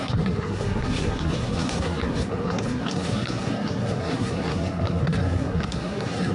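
Tabby cat licking a treat off a hand-held spoon close to the microphone: quick, irregular wet tongue clicks and smacks, a few of them louder.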